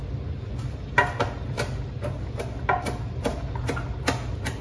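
Chef's knife slicing fresh basil on a cutting board: a steady run of light taps as the blade meets the board, about two or three a second.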